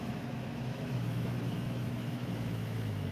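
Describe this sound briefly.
Kubota L3608 tractor's diesel engine running steadily.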